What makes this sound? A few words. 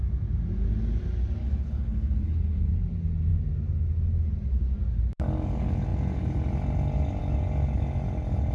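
car engine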